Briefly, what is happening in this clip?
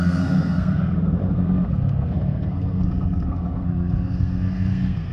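Small off-road engines running.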